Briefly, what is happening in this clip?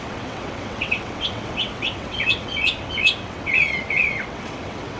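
Bahama mockingbird singing: a string of varied phrases, starting with two harsh, raspy bursts.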